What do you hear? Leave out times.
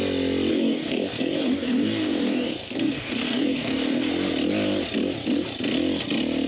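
2021 Sherco 300 SEF single-cylinder four-stroke dirt bike engine, revving up and down again and again as it is ridden over rocky trail, with occasional sharp knocks.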